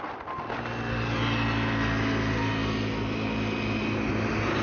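A car's engine running with tyre and road noise while driving, a steady drone that settles in about a second in, with one click near the end.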